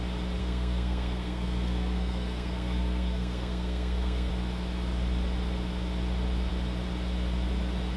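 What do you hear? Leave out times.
Steady electrical mains hum with a faint hiss underneath.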